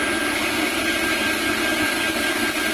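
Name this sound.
CNC router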